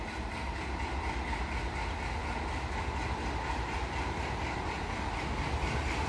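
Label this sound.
diesel locomotive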